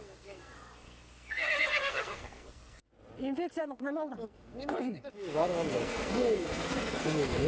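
A high, wavering cry about one and a half seconds in. After a cut, people talk over a steady rushing noise of water gushing from a tanker truck's rear outlet.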